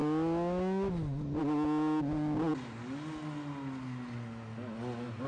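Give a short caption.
Legends car's motorcycle engine revving hard under acceleration.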